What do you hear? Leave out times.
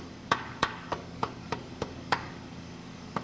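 Hammer tapping a seal installation tool to drive a new front pump seal into a Turbo 350 automatic transmission.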